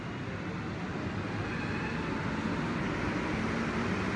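Montreal Metro MPM-10 (Azur) train running on rubber tyres through the tunnel, heard from inside the car. It is a steady rumble and rush that grows gradually louder, with a faint low tone coming in near the end.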